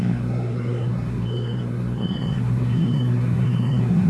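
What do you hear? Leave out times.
Heavy port machinery running with a steady deep engine drone.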